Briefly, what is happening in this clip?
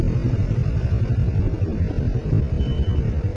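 Motorcycle engine running steadily at cruising speed, heard from the rider's seat, mixed with a low rumble.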